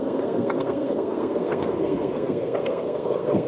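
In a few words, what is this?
stationary engine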